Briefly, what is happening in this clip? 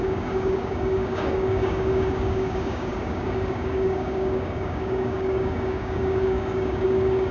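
EF81 electric locomotive pulling out with a container freight train, running with a steady hum.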